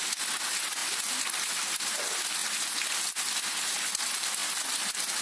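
Heavy downpour: a dense, steady hiss of rain with many small ticks of drops striking paving and leaves.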